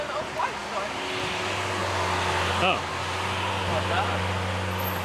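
A Lamborghini Aventador SVJ's V12 engine running with a steady low rumble as the car rolls slowly past at low revs. Voices of people talking come and go over it.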